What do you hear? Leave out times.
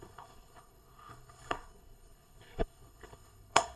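Plastic Blu-ray cases being handled on a desk: light rustling and soft taps.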